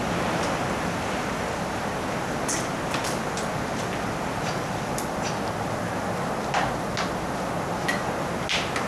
gorod Vorkuta, République des Komis, Russie - Melting to the ground
In an old abandonned building in the first settlement of the city the water is pouring out of the cellar and the ice is everywhere.